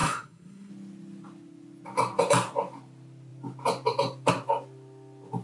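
Dressmaking shears snipping through pinned fabric: four short runs of quick, crisp cuts, each a few blade closures in a row.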